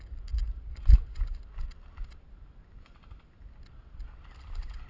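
Footsteps and rustling through dry grass and brush, with many small uneven clicks and crackles and low thuds as the body and gear move. One louder knock comes about a second in.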